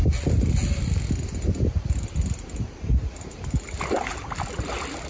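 Carp fishing reel being wound in while a hooked carp is played toward the bank, with mechanical clicking and irregular knocks of handling.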